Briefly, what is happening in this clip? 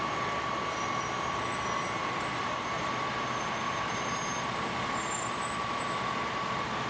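A fire truck's diesel engine running steadily, with a constant high whine over the rumble.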